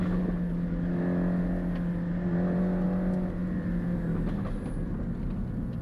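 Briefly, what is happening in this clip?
Porsche 718 Cayman GTS engine heard from inside the cabin under hard driving.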